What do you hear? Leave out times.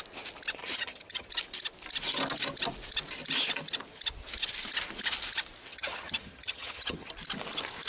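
Small terrier gnawing and scratching at the edge of a gap in weathered wooden boards, after a chipmunk below.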